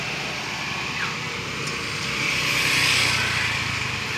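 Heavy diesel engine running steadily at idle, with a louder rushing swell that rises and fades about two and a half seconds in.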